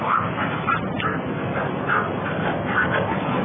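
Dogs at rough play whimpering and yipping in short, faint calls, several times and at irregular intervals.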